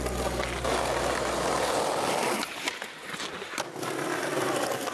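Skateboard wheels rolling over paving stones, with a few sharp clacks of the board, the loudest about three and about four seconds in.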